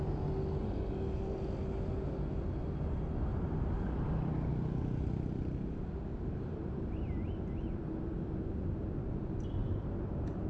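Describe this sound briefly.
Busy road traffic close by: engines of cars and larger vehicles running and passing, several engine hums shifting in pitch over a steady road-noise hiss.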